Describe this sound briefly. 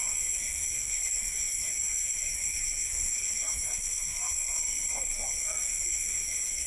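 Night insect chorus of crickets and cicadas, a steady high-pitched trilling in several layers, with distant dogs barking.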